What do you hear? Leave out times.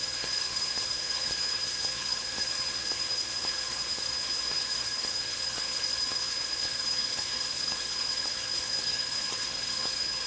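Steady engine and cabin noise of a Cessna 172N at full takeoff power through the climb-out, heard through the intercom as an even hiss with a few faint steady whining tones, unchanging throughout.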